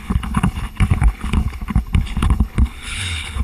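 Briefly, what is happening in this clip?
Ice axes striking into a frozen waterfall in bursts of repeated sharp blows, with ice scraping and heavy knocks picked up by the body-mounted camera.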